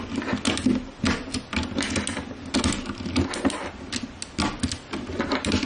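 Round plastic keycaps on a mechanical keyboard with blue switches being pulled off the switch stems by hand and set down on a desk. Irregular sharp plastic clicks and clacks, a few a second.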